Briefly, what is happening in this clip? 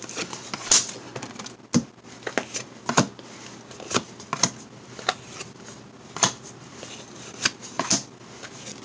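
Tarot cards being handled on a wooden desk: a string of irregular sharp clicks and slaps as cards are tapped and set down.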